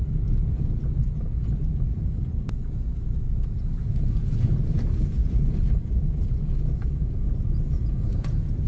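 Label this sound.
car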